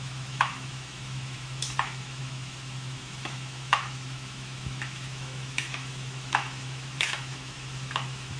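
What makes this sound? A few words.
stirring utensils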